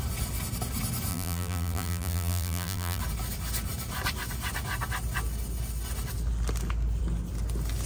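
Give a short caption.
Extra-fine (0000) steel wool scrubbed back and forth on a chrome exhaust tip trim, a continuous scratchy rubbing as it polishes away black carbon soot.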